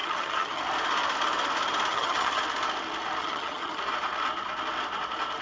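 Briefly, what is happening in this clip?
Longarm quilting machine stitching across a quilt: a steady, fast mechanical running of needle and motor that swells and eases slightly as the head moves.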